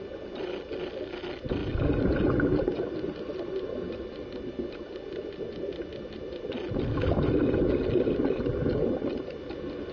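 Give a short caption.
Scuba regulator exhaust heard underwater.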